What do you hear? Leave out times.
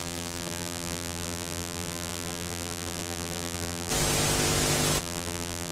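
Steady hiss with a low, steady hum underneath: the background noise of an old recording, with no other sound.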